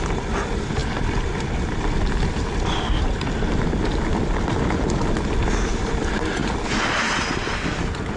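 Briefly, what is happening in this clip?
Wind buffeting an action camera's microphone as a steady low rumble.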